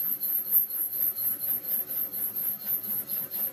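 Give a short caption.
Metal lathe facing a large spinning steel part with a cutting tool.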